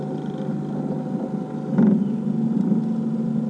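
Electric trolling motor running with a steady hum, with a louder swell about one and a half seconds in.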